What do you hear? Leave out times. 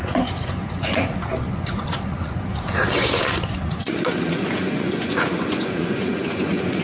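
Close-miked eating of mapo tofu from a wooden spoon: wet chewing, biting and mouth clicks throughout.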